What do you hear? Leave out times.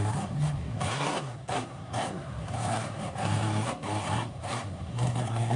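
Monster truck engine revving hard, its pitch rising and falling again and again as the truck accelerates, jumps and lands.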